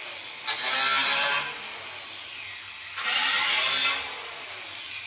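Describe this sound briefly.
Cordless angle grinder cutting off steel trim staples on a 1963 Ford Falcon's rusty rocker panel.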